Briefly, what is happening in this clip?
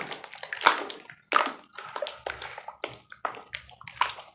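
Hands sloshing and splashing in a tub of muddy water as blocks of roasted dirt are dipped and soaked.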